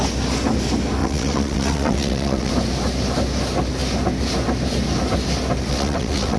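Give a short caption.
Water and air blasting steadily out of a newly drilled borewell's discharge pipe as the well is test-pumped, a loud continuous rushing spray. A steady low engine drone from the drilling rig runs underneath.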